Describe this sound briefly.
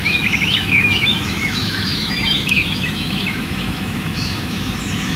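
Several songbirds singing and chirping in a morning chorus over a faint, steady low background noise.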